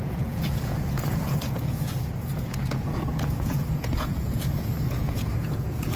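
Propane roofing torch burning with a steady low roar, with a few light clicks and crackles over it.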